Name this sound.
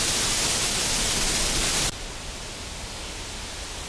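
hiss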